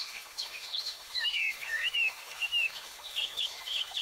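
Several birds chirping and singing in quick short notes, over a faint steady hiss of background ambience.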